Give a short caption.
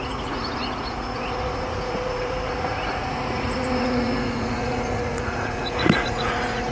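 Motor and propeller of a radio-controlled Tiger Moth model plane flying overhead: a steady distant hum whose pitch wavers slightly as the throttle and attitude change.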